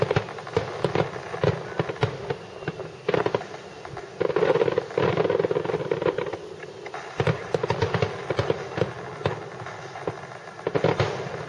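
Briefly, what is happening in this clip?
Fireworks display: many aerial shells bursting in quick succession, sharp bangs coming in dense volleys with short lulls between them.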